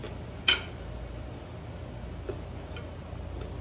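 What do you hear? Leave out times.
Metal spoon clinking and scraping against a ceramic plate in scattered light taps while eating.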